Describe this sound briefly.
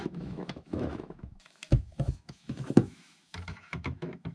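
Hands working on electrical wiring: a run of irregular clicks, taps and knocks as bundled cables and plastic connectors are handled and a ground wire is fed through a power distribution panel, with a hand screwdriver tightening screws at the panel front.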